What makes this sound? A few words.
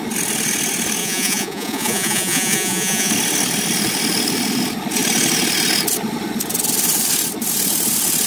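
wood lathe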